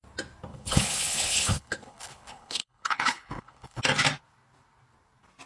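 Sink-mounted glass rinser spraying water jets up into a glass decanter pressed down on it: a hiss of about a second, then two shorter bursts, with small clicks and knocks between.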